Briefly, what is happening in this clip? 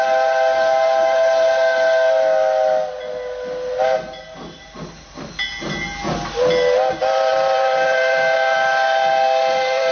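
Steam locomotive No. 85's whistle sounding a chord of several notes at once in a long, long, short, long pattern, the grade crossing signal, with brief toots between. Steam hisses under it as the train passes.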